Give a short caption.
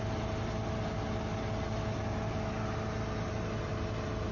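Rear-loader garbage truck's engine idling steadily: an even low hum with a faint higher whine held over it.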